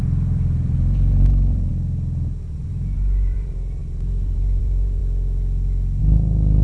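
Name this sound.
car exhaust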